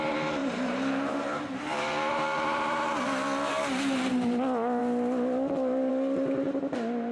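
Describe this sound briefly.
Super 1600 rally cars' 1.6-litre four-cylinder engines at full throttle on a stage, the revs climbing and dropping quickly through gear changes.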